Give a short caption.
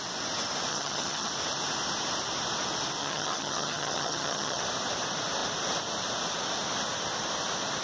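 Waterfall cascading over rocks into a pool: a steady, even rush of water.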